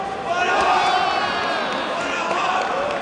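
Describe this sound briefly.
Several voices calling out across a large sports hall during a grappling match.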